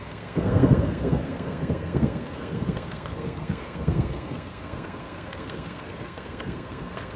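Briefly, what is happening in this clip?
Steady rain falling.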